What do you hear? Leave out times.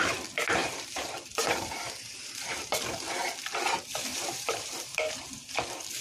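Wooden spoon stirring rotini and shrimp through a mashed tomato-and-feta sauce in a baking dish: irregular wet scrapes and clacks of the spoon against the dish.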